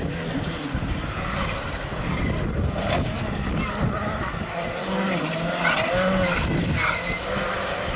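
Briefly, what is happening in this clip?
Rally car engine revving hard as it passes.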